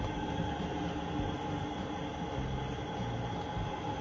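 Nichiyaku KP78 sugar-coating pan machine running empty: its electric motor and drive turn the metal pan with a steady mechanical hum and a few constant whining tones.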